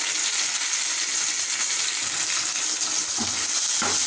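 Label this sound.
frying food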